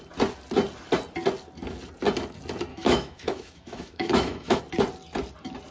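A spoon stirring food in a cooking pot, scraping and knocking against the pot in quick irregular strokes, about two or three a second.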